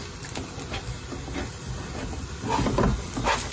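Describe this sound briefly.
Thin pancake frying in a non-stick pan: a steady sizzle with small pops.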